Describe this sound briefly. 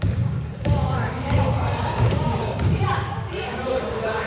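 Basketball dribbled on a gym floor: a string of irregularly spaced bounces that ring in the hall. Voices of players and onlookers carry on underneath.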